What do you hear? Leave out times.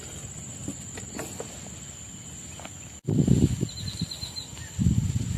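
A faint, steady, high-pitched insect drone from the riverbank vegetation over quiet outdoor ambience.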